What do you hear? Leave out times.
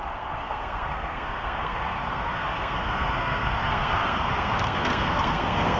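EP20 electric locomotive hauling a passenger train past at speed: a rising rush of wheels on rails.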